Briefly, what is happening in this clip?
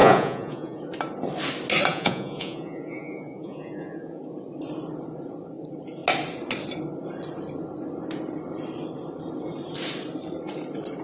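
Metal spoon clinking and tapping against the frying pan and batter bowl while spoonfuls of pancake batter are dropped into the pan.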